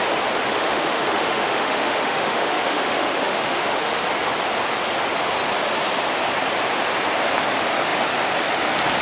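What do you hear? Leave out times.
Steady rush of the fast-flowing Mamquam River, an even wash of water noise.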